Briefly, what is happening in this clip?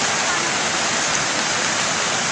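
Steady rushing noise of water, from rain and floodwater.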